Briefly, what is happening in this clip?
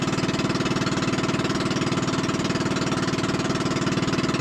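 Pumpboat engine running steadily under way, a loud, constant drone that holds one speed throughout.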